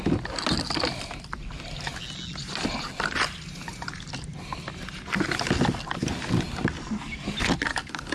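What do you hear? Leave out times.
Handling noises in a plastic fishing kayak: irregular knocks, bumps and rustles as a largemouth bass and gear are moved about on the deck.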